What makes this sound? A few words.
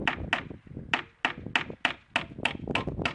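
hammer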